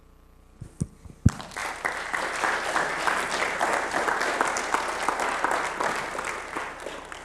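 A few sharp knocks, then an audience applauding: the clapping builds about one and a half seconds in, holds, and fades out near the end.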